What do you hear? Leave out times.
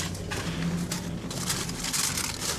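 Taco wrapper crinkling and rustling as it is handled: irregular crackles throughout, with a low steady hum underneath.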